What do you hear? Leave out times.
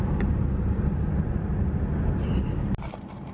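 Cabin noise of a moving car: a loud low rumble of road and engine noise, with a few faint ticks.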